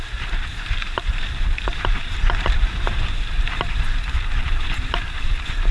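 Mountain bike riding over dry, rocky dirt singletrack: a steady low rumble of wind on the microphone with irregular clicks and rattles from the tyres and bike over stones and bumps.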